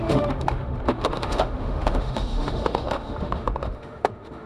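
Car skidding off a snowy road and ploughing into deep roadside snow, heard from inside the cabin. A rapid run of knocks and crunches comes over the engine rumble as the car bounces through the snow. The noise eases off near the end, with one sharp knock about four seconds in.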